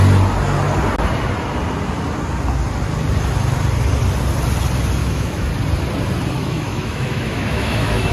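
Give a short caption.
A boat engine running steadily.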